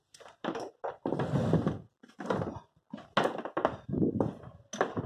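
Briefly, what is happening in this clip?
Handling noise: a string of irregular knocks, thuds and scrapes as a router and its rubber power cord are picked up, dragged and set down on a wooden workbench.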